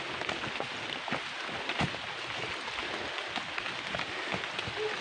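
Footsteps on a forest trail, with scattered crackles and ticks of leaves and twigs underfoot several times a second over a steady hiss.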